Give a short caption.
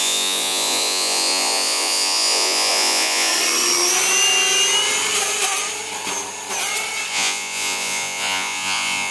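JR Forza 450 RC helicopter spooling up.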